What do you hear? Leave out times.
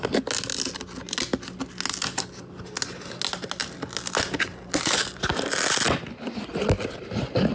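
Packaging being handled and torn open: irregular crinkling and tearing in repeated bursts, with sharp crackles.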